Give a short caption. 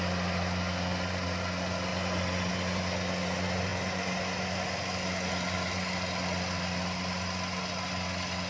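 Kubota DC-70 combine harvester running as it cuts and threshes rice: a steady engine drone with a low hum under the noise of its cutting and threshing machinery. It fades gradually as the machine moves away.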